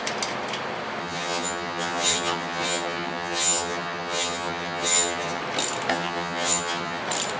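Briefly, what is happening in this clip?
Socket ratchet wrench clicking as 10 mm bolts are tightened.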